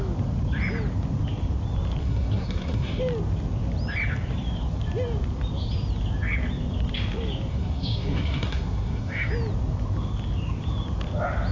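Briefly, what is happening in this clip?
Garden birds chirping and calling: many short, separate chirps scattered throughout, faint, over a low steady rumble.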